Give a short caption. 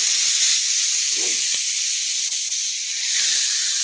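A few short knocks.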